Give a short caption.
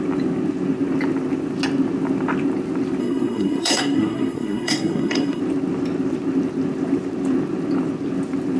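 Large pot of soup boiling steadily on the stove, a constant bubbling, with several sharp clinks of a spoon and fork on a ceramic plate.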